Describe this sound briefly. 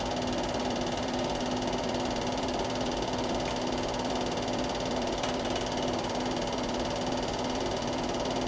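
Cine film projector running: a steady mechanical whirr with a constant hum and occasional faint clicks.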